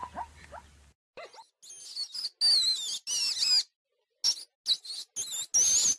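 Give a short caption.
High-pitched squeaking and twittering of an elephant shrew.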